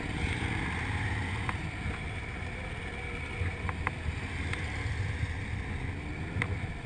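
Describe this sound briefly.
Motorcycle engine running under way, with wind noise on the camera microphone and a few light knocks.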